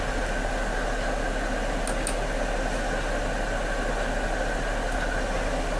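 Steady hiss with a constant low hum from the recording setup, broken by two pairs of quick computer mouse clicks, about two seconds in and near the end.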